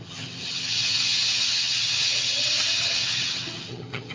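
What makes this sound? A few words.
hiss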